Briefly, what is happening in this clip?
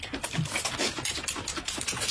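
People eating: chewing and mouth clicks that come thick and irregular, with utensils against dishes.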